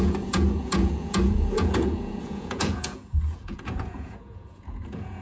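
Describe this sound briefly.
Grundig GVP 500R VHS cassette player's tape mechanism at work.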